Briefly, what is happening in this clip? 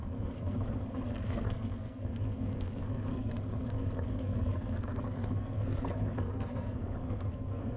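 Mountain bike riding fast down a dirt trail, heard from a camera mounted on the rider or the bike: a steady low rumble of tyres and wind on the microphone, with scattered clicks and rattles from the bike over bumps.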